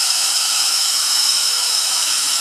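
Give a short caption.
Atlas Copco ZR90VSD-FF two-stage, oil-free, variable-speed rotary screw air compressor running on load at about 6.7 bar: a steady rushing hiss with a high whine over it.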